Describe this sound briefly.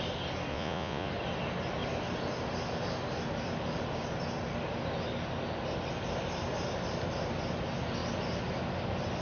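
A large cargo ship passing close by.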